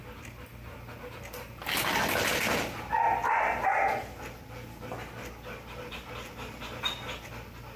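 A dog panting after rough play, with a burst of heavy breathing about one and a half seconds in, followed by three short, pitched dog vocal sounds.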